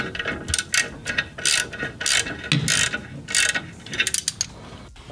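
Hand ratchet wrench clicking in short rasping runs, irregularly spaced, as the bolts of a stage 3 clutch pressure plate are run down onto the flywheel.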